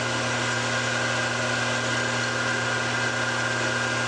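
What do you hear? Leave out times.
Small metal lathe running steadily while a twist drill in the tailstock chuck bores into the metal stem of a knob.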